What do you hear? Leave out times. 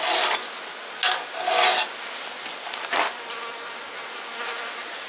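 Hand filing of a small pin to size.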